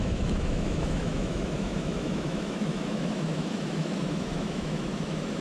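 Steady rushing noise of wind on the microphone, with a low rumble that sets in suddenly at the start.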